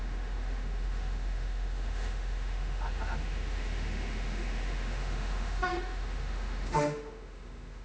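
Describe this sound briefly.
Truck engine running at low speed, heard from inside the cab, a steady low rumble.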